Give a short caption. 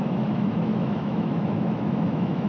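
Running noise inside the passenger cabin of an N700A Shinkansen car travelling along the line: a steady low rumble and rush.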